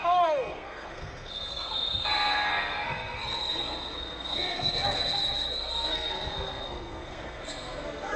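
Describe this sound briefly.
Basketball game in a gym: the ball bouncing on the hardwood floor and sneakers squeaking, with players' and spectators' voices. Everything echoes in the large hall.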